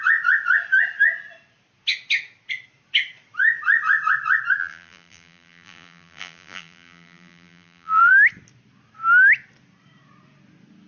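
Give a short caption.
White-rumped shama (murai batu) singing. It gives fast runs of repeated notes mixed with rapid high chatter.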